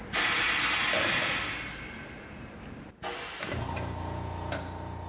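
Shoe finishing machine: a sudden rush of sanding noise that fades over about two seconds, then, after a break, a motor humming steadily.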